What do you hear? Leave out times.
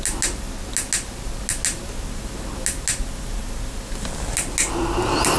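Small push buttons on an Aspire Rhea X box-mod e-cigarette clicking, irregular sharp clicks, sometimes in pairs or quick runs, as its settings menu is stepped through.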